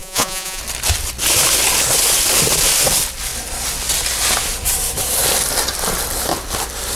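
Plastic wrapping crinkling and rustling as it is pulled off a new clutch assembly in a cardboard box. It is loudest for about a second and a half, about one and a half seconds in, then turns to softer handling with a few light knocks.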